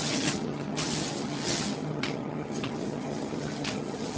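About six short, hissy rustles and crinkles of plastic as water bottles and a plastic bag are handled, over a steady low room hum.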